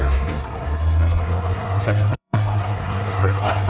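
A low, steady rumble of outdoor traffic-type noise, with faint voices above it; the sound cuts out for a moment about two and a half seconds in.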